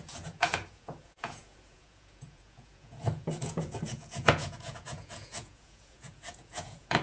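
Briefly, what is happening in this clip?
Chef's knife cutting through set besan barfi in a glass baking dish: irregular scraping strokes through the fudge-like sweet, with sharp taps as the blade meets the glass.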